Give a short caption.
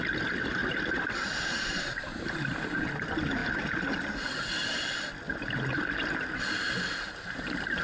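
Scuba breathing through a regulator, heard underwater.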